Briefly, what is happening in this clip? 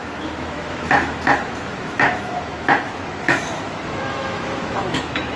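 Kitchen knife chopping vegetables on a wooden cutting board.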